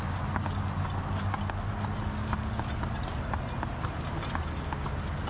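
Belgian draft horse team walking on pavement: a continuous clip-clop of hooves, with a low steady rumble underneath.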